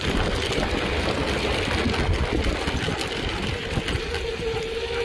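Mountainboard's air-filled tyres rolling over asphalt: a steady rumbling road noise, with a faint steady whine that is strongest near the end.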